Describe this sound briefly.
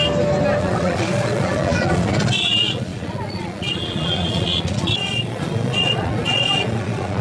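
Crowd chatter with repeated short, high-pitched horn toots, several in quick pairs, from motorcycles edging through the crowd.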